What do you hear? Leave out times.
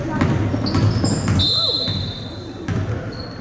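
Basketball game sounds in an echoing school gym: the ball bouncing on the hardwood court and voices shouting and calling out throughout.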